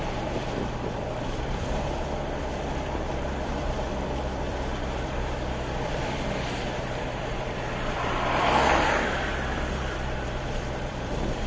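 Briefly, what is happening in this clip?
Steady road and engine noise inside a car cruising on a highway: a low drone with tyre hiss.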